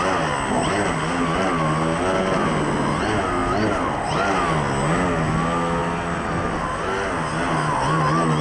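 Electric motor and propeller of a 35-inch Balsadust Cap 232 RC aerobatic plane hovering low, its pitch rising and falling with constant throttle changes. It grows louder near the end.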